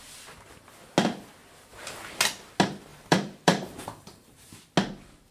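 A series of about eight short, sharp clicks and knocks, unevenly spaced, from small hard objects being handled and set down on a phone-repair workbench.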